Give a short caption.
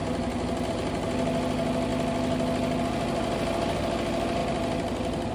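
Electric sewing machine stitching a paper-piecing seam through fabric and foundation paper at a steady, moderate pedal speed, the motor running with the needle's rapid strokes.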